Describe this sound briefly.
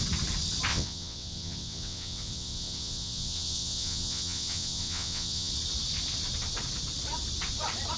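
A steady, high-pitched chorus of cicadas in summer trees.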